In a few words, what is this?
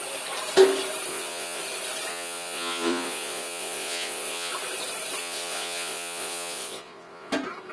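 water tap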